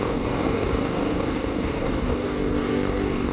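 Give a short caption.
Racing kart engine at high revs, recorded from on board the kart. Its pitch dips several times as the driver lifts off for corners and climbs again on the straights.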